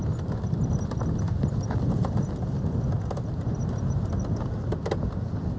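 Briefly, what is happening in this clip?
Steady low rumble and wind noise from travel along a rough asphalt road, with scattered clicks and rattles.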